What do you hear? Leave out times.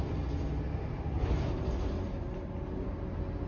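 Scania K230UB city bus's rear-mounted five-cylinder diesel engine and drivetrain running under way, heard inside the passenger cabin with road rumble.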